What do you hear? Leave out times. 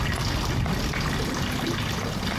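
Wolf-husky hybrid dog gnawing and licking a water buffalo horn: wet chewing and scraping sounds with scattered sharp clicks of teeth on the horn, over a steady background hiss.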